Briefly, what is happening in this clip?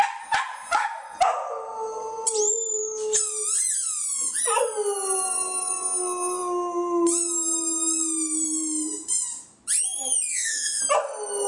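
An American bulldog howling at a really loud squeaky ball that is squeezed again and again.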